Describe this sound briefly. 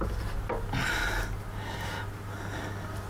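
Sharp little metallic clicks and taps from hands handling the fittings of a stainless steel motorcycle exhaust end can.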